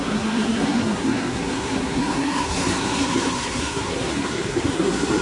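Train running, with a whine that slowly rises in pitch over rumbling wheel noise.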